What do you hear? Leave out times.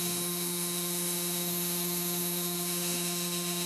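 Paint spray gun spraying.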